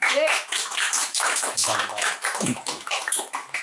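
A small audience applauding, the individual claps distinct and uneven, with a few voices among them.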